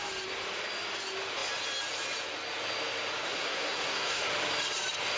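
Table saw ripping a Jarrah hardwood strip for floating tenons: a steady rushing hiss of the blade cutting wood, rising slightly about halfway through.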